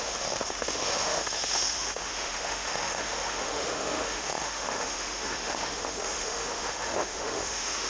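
Skis sliding over snow with wind rushing on the action camera's microphone, a steady hiss and rush.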